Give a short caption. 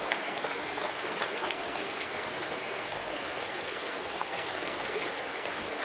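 Creek water running and splashing around a plastic gold pan being worked under the surface to wash out gravel and clay.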